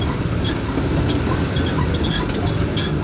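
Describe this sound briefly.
Solid-axle-swapped Chevrolet S10 Blazer's engine running at low revs as it crawls over rough ground, its note rising and falling with the throttle. Frequent irregular clanks and rattles come from the body and suspension.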